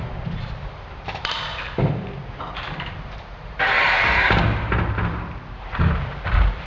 old elevator, naples. via della quercia
Naples, Italy